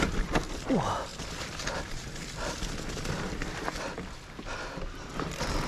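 An e-mountain bike rattling and clattering down a rough, overgrown forest singletrack: tyres rolling over dirt and grass, with scattered knocks from the frame and drivetrain. A brief falling tone sounds about a second in.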